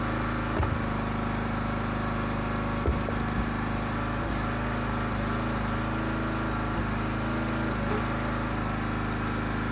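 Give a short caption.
Huskee 35-ton log splitter's gas engine running steadily. A few sharp wooden knocks from the ash blocks being split and handled.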